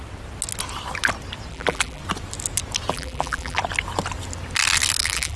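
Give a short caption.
Freshwater pearls clicking against one another as they are rolled and handled in the palm: scattered small, sharp clicks.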